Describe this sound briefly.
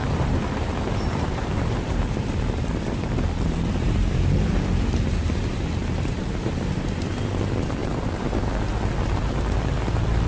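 Heavy rain pouring steadily, with a low rumble coming and going underneath.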